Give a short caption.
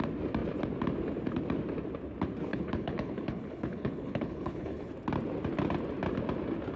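Aerial fireworks going off, many sharp bangs and crackles in quick succession over a steady low background noise.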